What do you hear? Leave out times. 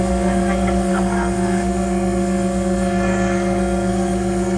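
A diesel generator running at a constant speed: an unchanging, steady drone with several fixed hum tones.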